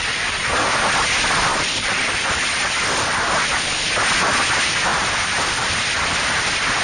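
Loud, distorted rush of wind buffeting the microphone of a camera riding on a moving ATV, fluttering unevenly and burying any engine sound.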